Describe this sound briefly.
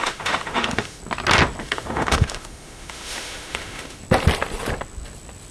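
Handling noise from a handheld camera being picked up and turned: sharp bumps and rustles in three bursts.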